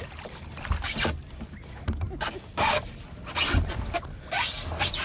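Shallow water splashing and sloshing around a kayak as it is pushed off from a sandy beach, with irregular scrapes and a few dull thumps of the hull and gear.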